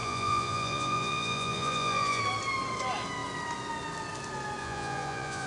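An emergency vehicle's siren holding one high pitch, then gliding slowly down in pitch from about halfway through, over a low steady rumble.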